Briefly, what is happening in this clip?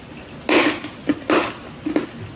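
Close-miked chewing of crunchy pilus, the fried flour-ball snack topping a bowl of bakso aci soup.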